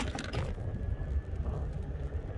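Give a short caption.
E-bike being ridden: a steady low rumble of the ride, with a few sharp clicks or rattles.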